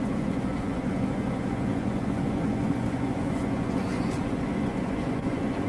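Diesel semi truck engine idling steadily, a constant low hum.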